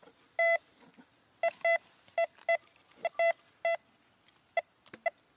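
Metal detector beeping: about a dozen short beeps of one steady tone, singly and in quick pairs at uneven intervals, as the search coil is swept over the soil. The beeps signal a buried metal target under the coil.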